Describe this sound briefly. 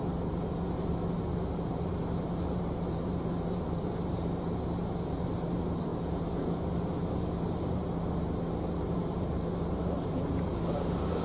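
Bus engine running steadily with road noise, heard from inside the passenger cabin while it drives.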